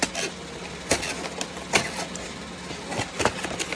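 Cardboard and plastic toy packaging being handled, with scattered crackles and taps as a doll is worked loose from its box. A steady low hum runs underneath.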